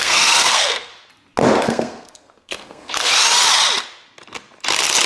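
Cordless drill running in short bursts as it spins out bolts on the engine's timing-chain guides, with the motor's pitch falling as each run winds down. There is a sharp knock about one and a half seconds in.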